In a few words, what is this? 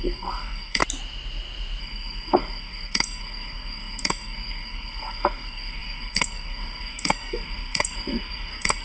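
computer mouse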